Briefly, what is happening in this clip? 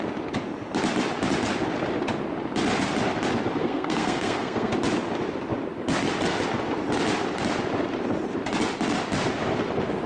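Aerial fireworks shells bursting.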